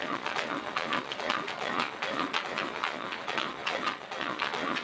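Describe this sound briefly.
Old Ruston Hornsby-type diesel engine running under load on a chakki flour mill.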